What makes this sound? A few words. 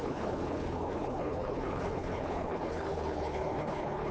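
go-kart engine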